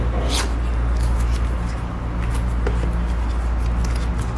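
Paper and thin cardboard of an iPad Pro box rustling, with small taps and scrapes, as its inner paper sleeve and insert are lifted out by hand. A steady low hum runs underneath.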